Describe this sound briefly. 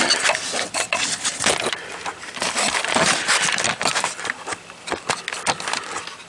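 Close handling noise: rustling and crackling with many sharp clicks as hands work the wiring connector of an evaporator temperature sensor under a car's dash.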